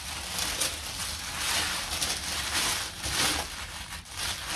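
Tissue paper rustling and crinkling as hands unwrap an item, in uneven swells.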